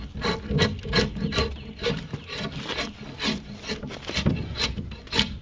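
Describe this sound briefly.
An 8-inch straight drawknife shaving bark off a wooden fence post.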